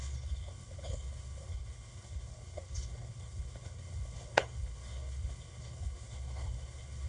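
Small birds chirping faintly and repeatedly over a steady low rumble, with one sharp click about four seconds in.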